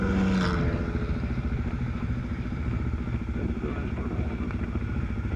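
Motorcycle engines idling steadily, a low pulsing rumble.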